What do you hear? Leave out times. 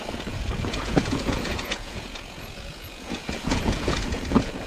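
Mountain bike ridden over a rough, rocky trail: tyres on stones and the bike rattling, with irregular knocks and clatters. Heavy low rumbles swell and fade at times.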